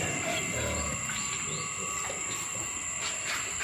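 Steady high-pitched insect drone, with a few faint chirps about a second in.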